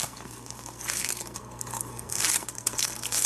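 Clear plastic shrink-wrap crinkling as it is peeled off a Blu-ray case and crumpled in the hand, in several rustling bursts.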